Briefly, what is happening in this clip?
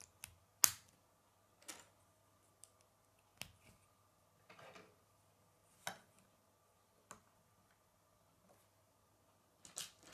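Plastic K'nex pieces clicking and clattering as they are handled and snapped together by hand: scattered sharp clicks.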